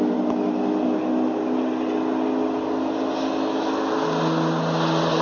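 Car engines running at speed on a racing circuit, several engine notes overlapping, among them a silver BMW E46 M3 coupe coming through a corner. A new lower note comes in about three and a half seconds in, and near the end the pitch climbs as a car accelerates.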